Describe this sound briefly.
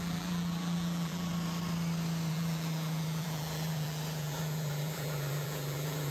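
Turbocharged diesel engine of a John Deere Pro Stock pulling tractor at full throttle, dragging the weight sled down the track to a full pull.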